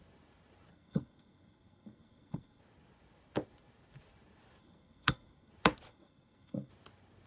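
A deck of tarot cards being cut into three piles and stacked back together on a cloth-covered table: about nine short, sharp taps and knocks as the card stacks are set down and squared, the two loudest close together a little past the middle.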